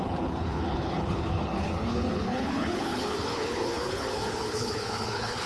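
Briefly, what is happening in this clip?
A pack of 600cc micro sprint cars with motorcycle engines.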